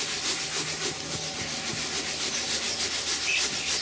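Damp microfibre cloth rubbed in quick circles over a leather car seat, working leather cleaner into it: a steady run of quick, soft swishes.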